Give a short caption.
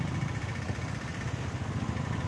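Motorcycle engine running steadily at low speed.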